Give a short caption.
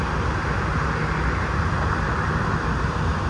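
Steady outdoor rumble and hiss.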